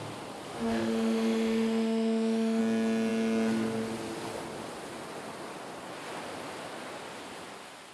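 Surf breaking and washing over shoreline rocks. A steady, low, horn-like tone sounds over it for a few seconds from about half a second in, then the surf fades away toward the end.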